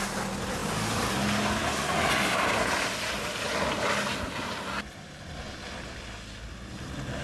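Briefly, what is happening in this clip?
Toyota SUV driving on a rough dirt track: engine running under a steady rush of tyre and road noise.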